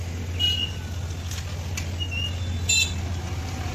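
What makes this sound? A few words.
train horn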